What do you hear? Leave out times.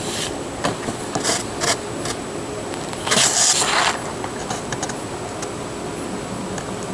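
Short bursts of scratching and rubbing.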